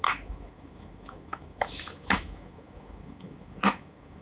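Silicone pop-it fidget toys, one carrot-shaped and one pineapple-shaped, having their bubbles pressed in one at a time: three distinct pops, the last the loudest, with a few faint ticks between. One toy's pop sounds sharper, the other's somewhat lower.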